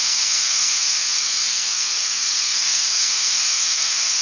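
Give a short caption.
Harbor Freight Black Widow HVLP spray gun blowing a steady high hiss of air, trigger fully pulled and fan wide open, drawing the compressor tank down on stored air.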